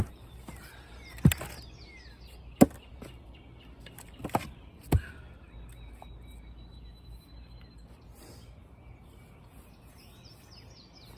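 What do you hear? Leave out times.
Wood-splitting blows on knotty red maple rounds: about ten sharp strikes spaced irregularly, some in quick clusters where the wood cracks apart.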